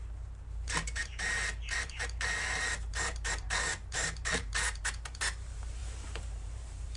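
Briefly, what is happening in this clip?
Metal drive cage and chassis parts of an HP ENVY 23 all-in-one being handled and fitted: scattered clicks and knocks over a steady low hum.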